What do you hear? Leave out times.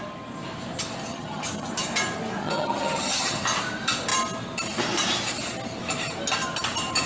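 Metal teppanyaki spatulas clinking, tapping and scraping on a steel griddle as eggs are chopped and scrambled, with irregular sharp clinks throughout.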